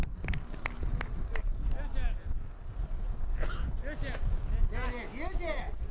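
Players shouting and calling out in celebration of a goal, in several high, wavering bursts, over heavy wind rumble on the microphone. A few sharp knocks sound in the first second and a half.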